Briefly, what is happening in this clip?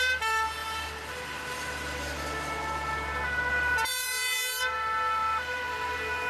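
Several French fire-engine two-tone sirens sounding at once, out of step with one another, over the running engines of the passing fire trucks and vans.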